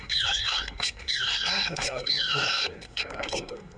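People talking in a short stretch of conversation, with no other clear sound.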